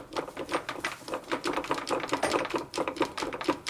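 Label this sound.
hammer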